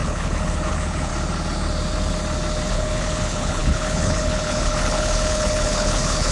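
Hyundai Mega Truck diesel engine idling steadily, a low even rumble with a steady whine above it.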